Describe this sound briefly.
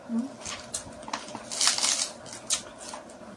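Close-up eating: irregular crisp crunches and wet chewing smacks as lettuce and rice are eaten by hand, with soft rustles of the leaves. A faint steady hum runs underneath.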